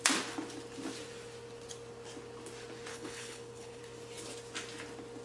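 Paper stuffing being pulled out of a new handbag: a sharp rustle about a third of half a second in, then faint scattered rustling and small handling ticks over a steady low hum.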